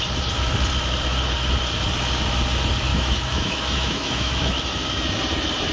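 Farm tractor engine running steadily while towing a passenger trailer, heard from the trailer just behind it as a constant low drone with no change in speed.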